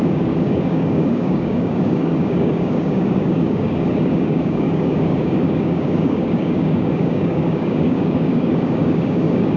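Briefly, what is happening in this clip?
Steady jet airliner cabin noise in the climb after takeoff: a constant rush of engines and airflow heard from inside the cabin, with a faint steady high whine over it.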